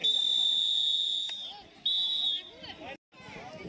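Referee's whistle blown: a long shrill blast of about a second, then a shorter blast about two seconds in.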